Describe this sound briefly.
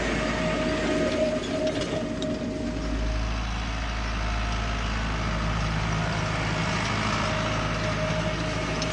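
Tractor engine running as it pulls a pneumatic precision seed drill sowing maize across the field, with a steady whine over the engine noise. It is loudest as it passes close by.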